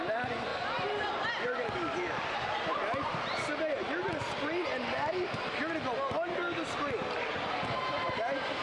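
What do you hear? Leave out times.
Basketball gym ambience: many overlapping voices and basketballs bouncing on the hardwood court.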